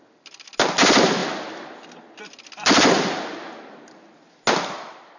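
MSBS-5.56 rifle firing three short strings of rapid 5.56 mm shots, about two seconds apart, each trailing off in a long echo.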